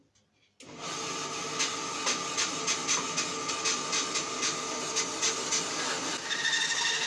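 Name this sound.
bandsaw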